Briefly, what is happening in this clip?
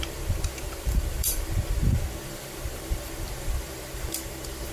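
Metal parts of an angle grinder cutting stand being handled and fitted together: light knocks and ticks.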